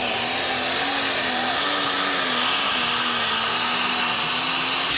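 Ford super stock pulling tractor's engine running wide open under load as it drags the weight sled, its pitch wavering slightly. About five seconds in the driver lets off: the sound drops sharply and the pitch falls.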